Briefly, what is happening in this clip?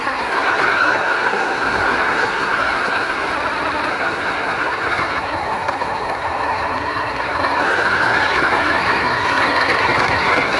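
Onboard sound of a radio-controlled monster truck driving on gravel: its motor and drivetrain whine, rising and falling in pitch with the throttle, over tyre and gravel noise.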